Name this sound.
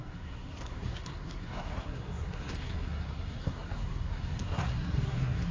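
road traffic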